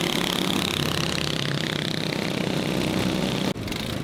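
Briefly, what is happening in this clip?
Small gasoline go-kart engines running hard, rising in pitch as they accelerate during a drag race between a go-kart-framed monster truck and a kids' gas mini Jeep.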